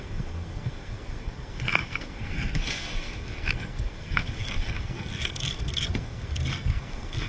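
Short metallic clicks and scrapes from the handle of an Okuma Coronado spinning reel being fitted and screwed into place, over a steady low rumble.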